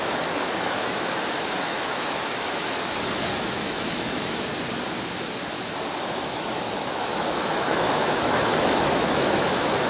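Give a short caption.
Shallow brook running over a sandy bed.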